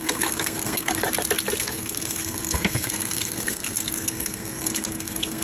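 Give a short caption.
Egg frying and sizzling in hot oil in a nonstick pan, with a utensil repeatedly scraping and tapping on the pan as the egg is scrambled and stirred through the rice.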